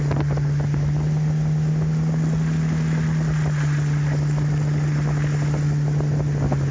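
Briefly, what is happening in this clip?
Mercury outboard jet motor running at speed with a steady drone that holds one pitch, over rushing water and wind noise.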